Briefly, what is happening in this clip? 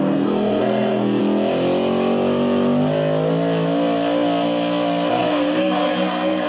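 Modified gasoline engine of a Ford F-series pulling truck held at high revs under full throttle while it drags a weight-transfer sled.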